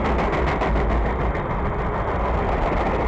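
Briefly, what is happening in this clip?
Freight train of tank cars rolling past close by: a loud, steady rumble of steel wheels on rail with rapid clattering clicks.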